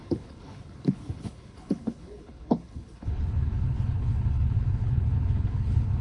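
A few short thuds of footsteps climbing a highway bus's entrance steps and walking down the aisle. After about three seconds they give way to a steady low rumble of the bus's engine idling, heard inside the cabin.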